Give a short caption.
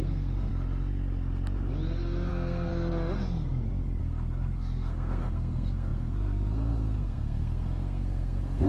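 Motorcycle engine running under way.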